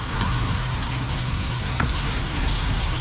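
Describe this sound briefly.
Rain falling steadily on grass and timber, with scattered sharp ticks of single drops striking, over a steady low hum.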